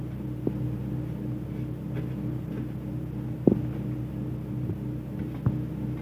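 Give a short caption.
Steady low hum with four short clicks.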